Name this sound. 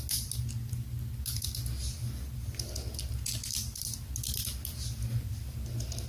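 LEGO bricks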